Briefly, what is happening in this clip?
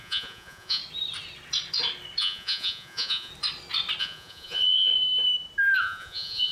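Common iora calling.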